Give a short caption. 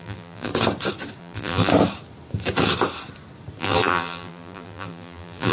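Chef's knife slicing an onion on a wooden cutting board.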